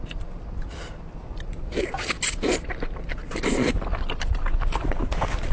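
A person slurping up long, wide Chinese glass noodles, with two loud slurps, one about two seconds in and another near four seconds, and wet chewing and lip-smacking clicks between them.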